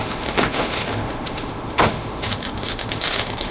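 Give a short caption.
Foil trading-card pack wrappers being torn open and crinkled by hand: a faint, irregular run of rips and crackly rustles.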